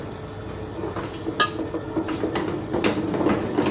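Dishes and metal cutlery clinking and knocking, a string of sharp clinks with one bright ringing clink about one and a half seconds in, the loudest.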